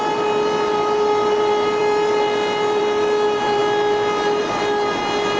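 Murka KBLF 200 cup-cutting machine running steadily, its rotating cutters milling a cup notch into a profiled log beam. It gives a constant high whine over a rough, rasping cutting noise, with wood chips flying.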